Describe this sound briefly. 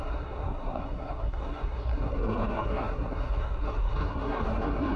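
Wind buffeting the camera's microphone, with a snowboard's edge scraping and hissing across groomed snow.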